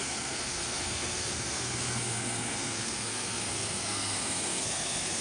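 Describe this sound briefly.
High-pressure water jet from a car-wash pressure-washer wand spraying onto a car's hood and bodywork, a steady hiss of spray and splashing water.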